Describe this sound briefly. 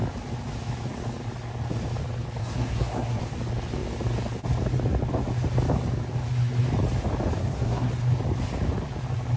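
Wind buffeting the microphone over open sea.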